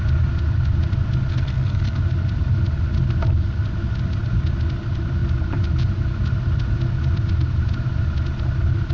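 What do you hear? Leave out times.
Robin DR400 light aircraft's piston engine and propeller running at low power, a steady low drone heard inside the cabin as the plane rolls along the taxiway.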